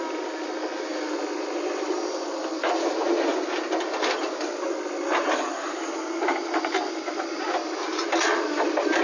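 JCB 3DX backhoe loader's diesel engine running steadily under work, with several sharp knocks and clanks as the bucket works the soil heap; the loudest knock comes about eight seconds in.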